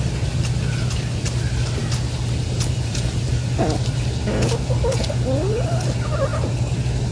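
Easter Egger hens pecking at grain and fruit on paving stones, with sharp beak taps scattered throughout. A run of soft, short clucks comes from about three and a half seconds in until near the end. A steady low hum runs underneath.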